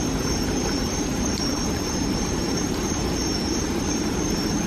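Crickets chirping in a steady, unbroken high-pitched trill over a faint hiss, with one small click about one and a half seconds in.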